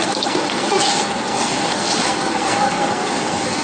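Water lapping and sloshing against the side of a small fiberglass boat as a large alligator is held alongside, with one short knock about a second in.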